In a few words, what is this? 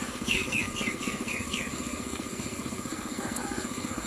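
bird chicks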